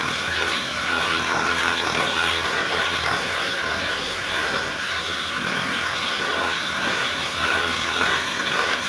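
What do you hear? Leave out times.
Handheld percussion massage gun running steadily with a high motor whine, its head pressed against the back of the thigh through denim jeans.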